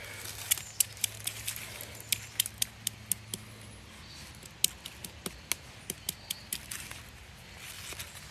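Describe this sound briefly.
Dry leaf litter and twigs crackling and snapping as they are stepped on and handled, in many irregular sharp clicks, with a low rumble underneath.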